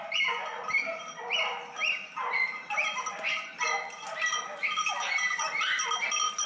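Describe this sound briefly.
Jagdterriers giving tongue as they hunt wild boar: continuous, overlapping yapping barks from several dogs.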